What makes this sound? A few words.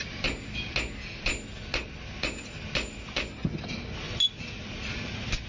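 hammer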